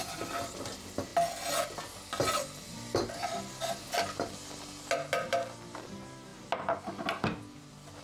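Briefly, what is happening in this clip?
Chopped onion, garlic and bay leaves sizzling in olive oil and butter in a stainless steel pot, with a knife scraping them off a chopping board and a spatula stirring and clinking against the pot.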